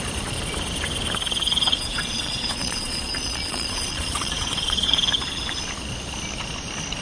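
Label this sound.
cricket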